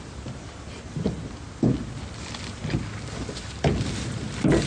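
A handful of separate knocks and thumps at uneven intervals over a faint background, the loudest one near the end.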